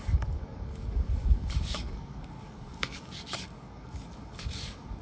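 Knife slicing through a sauce-glazed grilled chicken breast on a cutting board: soft scraping of the blade through the meat, with a few light clicks.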